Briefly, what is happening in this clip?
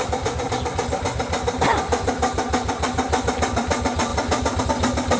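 Scale Wood Brothers 22/70 steam traction engine running, its exhaust beating in a quick, even rhythm that grows steadily louder as it draws near.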